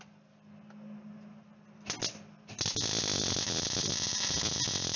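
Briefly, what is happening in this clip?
Wire-feed welder arc crackling as a bead is run on the sheet-steel floor pan.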